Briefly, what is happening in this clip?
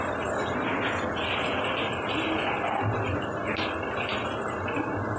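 Tomato and spice masala bubbling and sizzling in oil in a pot.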